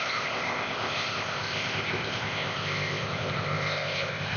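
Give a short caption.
Farm tractor diesel engines running hard under full load, dragging a weight-transfer pulling sled down a dirt track.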